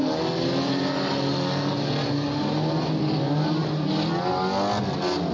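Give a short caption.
Several demolition-derby car engines running and revving at once, their pitch rising and falling continuously as the cars accelerate and brake, with sharp knocks now and then.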